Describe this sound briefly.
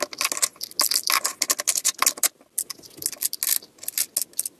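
Dry dog kibble poured from a plastic measuring cup into the plastic compartments of a Nina Ottosson Dog Brick puzzle toy, the pieces landing in many quick, irregular clicks and rattles.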